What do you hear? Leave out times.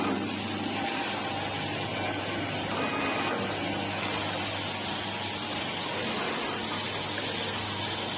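Vertical form-fill-seal powder packing machine running steadily as it forms, fills and seals small pillow sachets: continuous mechanical running noise over a low steady hum.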